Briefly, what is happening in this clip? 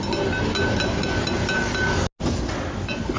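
A metal spatula clinking and scraping against a stone hotpot as pork is stir-fried in sesame oil: scattered light clinks over a steady hiss.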